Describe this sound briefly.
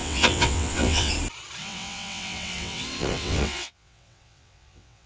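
Cordless drill running, boring 3 mm holes into a fibreglass jet ski hull.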